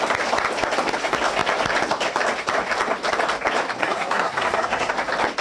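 Audience applauding: many people clapping at once, steady and dense throughout.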